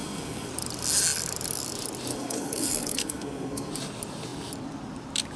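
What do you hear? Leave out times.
Spinning reel being cranked against a hooked peacock bass, its gears whirring and ticking.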